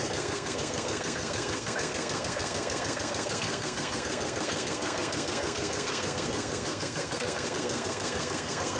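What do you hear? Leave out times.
Stationary engine powering a palm-fruit mill, running with a fast, steady beat.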